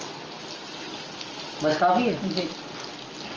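Breaded fish pieces deep-frying in a pan of hot oil: a steady sizzle. A sharp knock sounds near the end.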